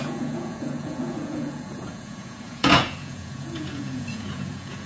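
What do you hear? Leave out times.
Kitchen clatter of a saucepan lid and a glass bowl.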